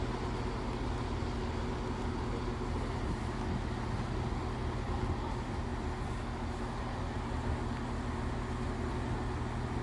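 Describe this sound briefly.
Class 170 Turbostar diesel multiple unit standing at the platform with its underfloor diesel engines idling: a steady low hum.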